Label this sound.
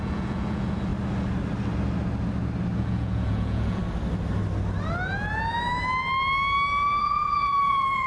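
fire engine siren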